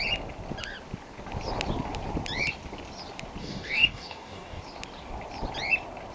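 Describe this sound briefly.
Cockatiels calling.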